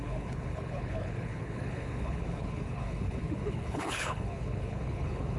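Steady low background rumble of a car park, with one short, sharp burst of noise about four seconds in.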